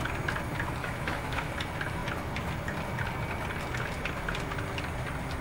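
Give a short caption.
Model railroad freight cars rolling past: a faint, rapid, uneven clatter of small clicks from their wheels running over the track, with a faint steady high whine underneath.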